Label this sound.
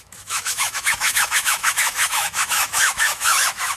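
tyre brush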